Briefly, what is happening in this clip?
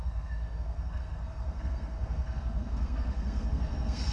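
Two CSX diesel-electric locomotives, a GE ET44AH leading and an EMD SD60I trailing, moving slowly past at close range.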